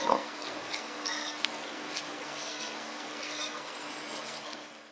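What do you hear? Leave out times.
Wild boar grunting.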